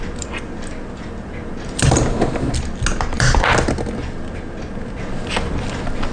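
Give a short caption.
Irregular clicks and knocks of a stainless-steel watch with a link bracelet being handled and positioned on a watch cushion.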